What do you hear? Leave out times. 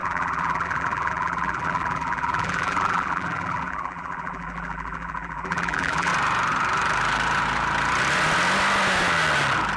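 Honda Foreman 450 ES ATV engine running steadily under load while towing two sleds.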